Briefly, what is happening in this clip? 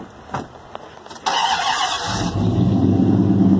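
Dodge Ram pickup's engine being started: a few light clicks.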